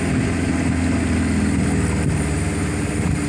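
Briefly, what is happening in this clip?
Outboard motor of a wooden river longboat running steadily under way.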